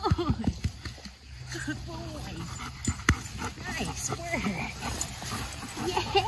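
A dog making short vocal sounds, mixed with a person's quiet voice, over a low steady hum.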